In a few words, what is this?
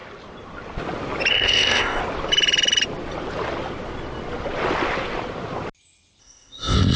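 dog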